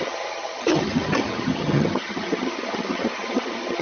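Small items being handled and put into a messenger bag: a sharp click about a second in, a softer click shortly after, then faint handling noises over a steady low hiss.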